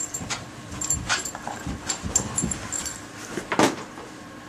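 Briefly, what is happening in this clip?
Two dogs playing tug-of-war with a plush toy: low growls and light metal jingling from their tags.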